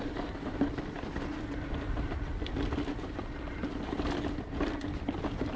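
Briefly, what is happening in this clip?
Mountain bike riding down a rough dirt singletrack: tyres rolling over dirt and rock, the bike rattling with many small knocks, over a steady buzz.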